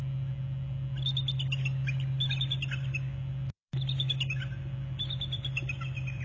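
Bald eagles calling: repeated runs of high, piping chitters that fall in pitch, over a steady low electrical hum. The sound cuts out briefly about three and a half seconds in.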